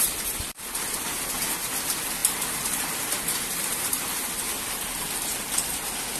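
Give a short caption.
Light rain falling, an even hiss of drops with scattered sharper drip ticks.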